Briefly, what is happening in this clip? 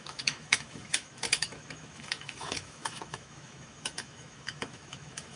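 Utility knife blade cutting a slot through a plastic bottle cap, making irregular sharp clicks as the blade bites and the plastic gives.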